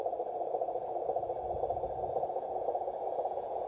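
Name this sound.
RC truck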